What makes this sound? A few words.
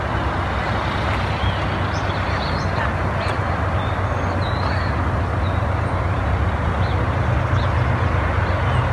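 wind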